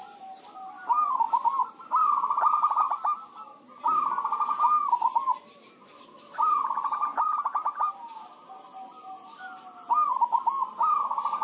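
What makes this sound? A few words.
zebra dove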